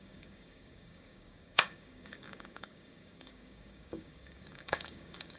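Handling noise of a Lenovo S580 smartphone: one sharp click about one and a half seconds in, the loudest sound, then scattered light clicks and taps.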